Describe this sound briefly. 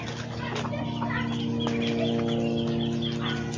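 Chickens clucking.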